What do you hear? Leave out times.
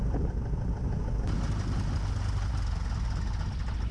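Aviat Husky's four-cylinder aircraft engine and propeller idling steadily on one of its first runs after a full rebuild and overhaul following submersion.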